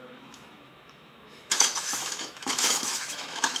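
Small plastic toy-train accessory pieces rattling and clicking as they are handled, a quick run of light clicks starting a little before halfway and lasting about two seconds.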